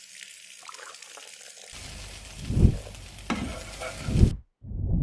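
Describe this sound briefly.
Food sizzling in a hot pan as liquid is poured over it, a steady hiss.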